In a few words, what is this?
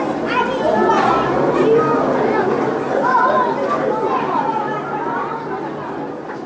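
children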